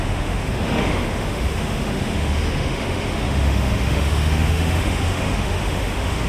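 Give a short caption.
Steady rushing outdoor noise.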